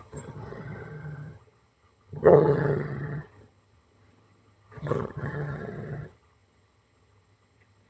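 German Shepherds growling in play, three long growls a second or so apart, the middle one the loudest.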